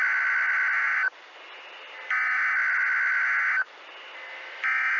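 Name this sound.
emergency alert tone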